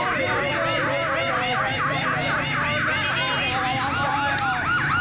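A vehicle siren sounding a fast yelp, its pitch rising and falling about four times a second, the pattern growing less regular after about halfway.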